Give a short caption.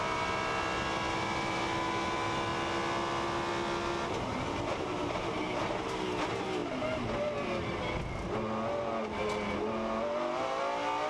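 Lamborghini Huracán Super Trofeo's 5.2-litre V10, heard from inside the cockpit, running flat out at a steady high pitch.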